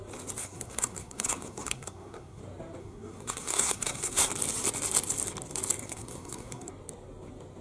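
Thin plastic bag crinkling as it is untied and pulled open by hand, in scattered crackles at first, then a denser stretch of crinkling about halfway through that dies away near the end.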